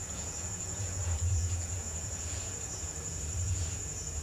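Crickets trilling steadily as one continuous high-pitched tone, over a low steady hum.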